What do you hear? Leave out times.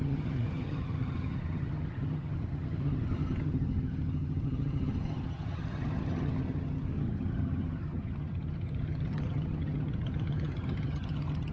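A column of motorcycles, a mix of cruisers and sport and touring bikes, riding slowly past one after another. Their engines run in a continuous, low-pitched sound that rises and falls a little as each bike passes.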